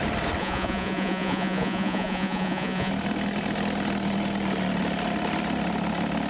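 1973 Evinrude 4 hp Yachtwin two-cylinder two-stroke outboard running steadily with its propeller churning the water in a test barrel, its freshly cleaned carburetor letting it run smoothly.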